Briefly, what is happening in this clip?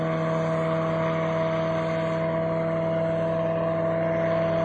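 Small single-seat helicopter flying overhead.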